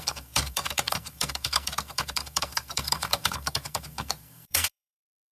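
Computer keyboard typing: a fast, uneven run of key clicks over a low steady hum, ending with one louder keystroke near the end.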